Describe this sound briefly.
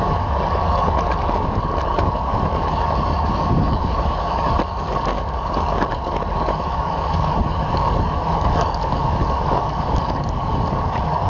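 Steady rushing wind buffeting the microphone of an action camera on a road bike moving at race speed, mixed with the road noise of the bike on asphalt.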